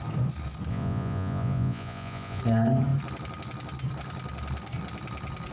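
Pneumatic wrench running on the clutch hub nut of a motorcycle engine, a rapid rattle with air hiss that comes in spells and is heaviest from about two and a half seconds in. It is tightening the nut that holds the clutch hub assembly down over the freshly fitted clutch plates.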